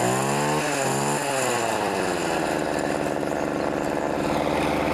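Homelite Expand-it two-stroke string trimmer engine revved in quick blips a few times, then held at a steady high speed.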